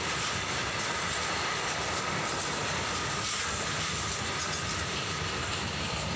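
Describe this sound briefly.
Freight train wagons rolling past at close range: a loud, steady rumble of steel wheels on the rails, with a thin high whine running through it.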